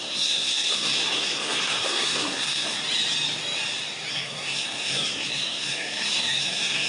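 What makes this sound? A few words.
birds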